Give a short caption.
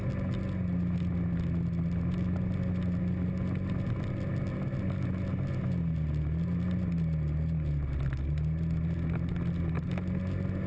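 ATV engine running steadily under way, heard close up from the handlebars.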